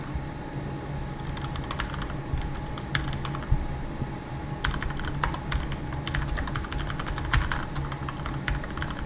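Typing on a computer keyboard: irregular runs of quick keystrokes over a faint steady hum.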